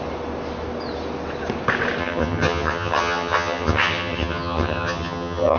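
A basketball bouncing on a hard outdoor court: sharp, irregularly spaced thuds starting about one and a half seconds in, with players' voices mixed in.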